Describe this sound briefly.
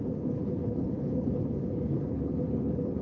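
Jet airliner cabin noise in flight, heard from a window seat: a steady, even rumble of the engines and airflow with a constant hum.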